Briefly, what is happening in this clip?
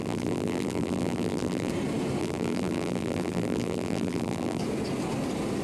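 Steady cabin rumble of a Boeing 767-300ER rolling along the runway just after landing, heard inside the cabin beside the engine, with a faint steady hum.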